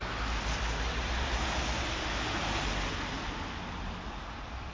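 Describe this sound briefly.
Rushing hiss of car tyres on a wet road, with a low wind rumble on the microphone.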